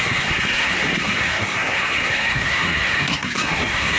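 Rail trolley rolling along the tracks: a steady running noise with rumble from wind on the microphone, and two sharp clicks close together near the end.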